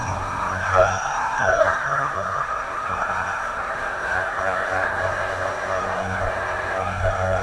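Electric motors and gear trains of radio-controlled rock crawlers whining as the trucks crawl over rocks, the pitch rising about half a second in and then wavering up and down with the throttle. A steady low hum runs underneath.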